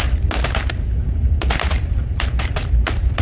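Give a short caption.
Small fireworks going off.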